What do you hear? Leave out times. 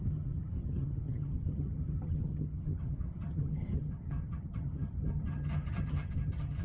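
Wind buffeting the microphone, a steady low rumble, with a few sharp knocks and scuffs as hands and feet grip the metal pole.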